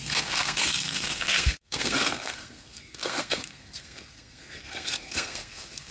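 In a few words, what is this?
rustling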